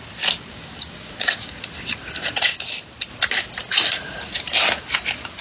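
Small cardboard product box being handled and opened by hand, its end flap worked open: a string of short, sharp clicks and brief scrapes of card, the sharpest about two-thirds of half a second in.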